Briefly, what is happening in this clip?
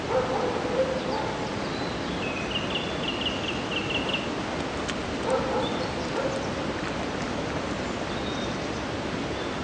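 Dogs giving short barks, about six in all and mostly in quick pairs, over a steady outdoor hiss.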